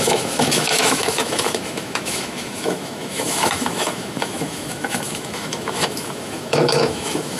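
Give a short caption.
Small ink pad rubbed and dabbed along the torn edges of paper sheets, with paper rustling as the sheets are handled.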